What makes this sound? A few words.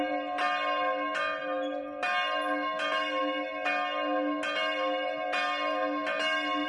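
church bell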